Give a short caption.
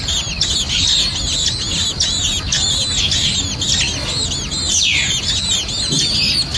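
Blackbird nestlings begging: rapid, high-pitched chirping without pause, with a few louder calls that slide downward.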